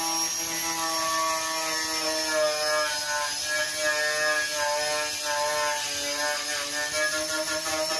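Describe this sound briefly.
Angle grinder working the rusted steel body shell of a Vespa scooter: a steady high motor whine with the rasp of the disc on metal, its pitch sagging a little under load.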